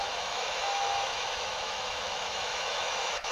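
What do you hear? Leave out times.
Shortwave receiver hiss from a Gqrx software-defined radio demodulating upper sideband around 14.5 MHz while being tuned.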